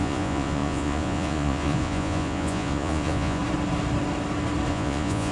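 Steady room tone: a constant low hum with an even hiss beneath it, and one faint tick about halfway through.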